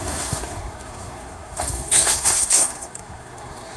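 Bubble wrap and cardboard packaging rustling and crinkling as they are handled and pulled back from a plastic sheet, with a few sharper crinkles about two seconds in.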